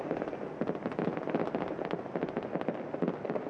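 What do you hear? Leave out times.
Starmine fireworks barrage heard from about 650 m away: a dense, continuous stream of shell bursts, booms and crackle with rolling echoes. It swells in waves with brief lulls.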